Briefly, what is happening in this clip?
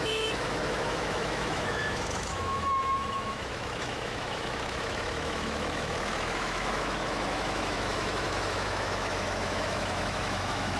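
Tractor engines running as tractors drive past one after another, a steady low engine drone whose pitch shifts as different machines pass. A few short higher tones and clicks sound over it.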